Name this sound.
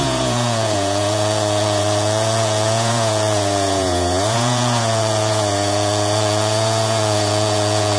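chainsaw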